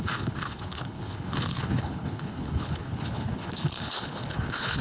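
Nylon hook-and-loop strap of a combat application tourniquet (CAT) being threaded through its friction buckle and pulled, a continuous run of scratchy crackles with a few sharper clicks near the end.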